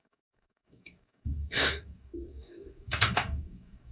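A person's long sigh-like exhale about two seconds in, then a quick cluster of sharp clicks a second later.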